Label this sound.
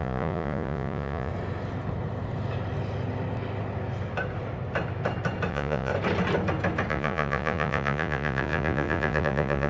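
hydraulic hammer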